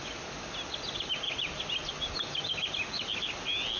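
A small bird singing faintly, a rapid twittering run of short, high chirps that starts about a second in and runs for about three seconds.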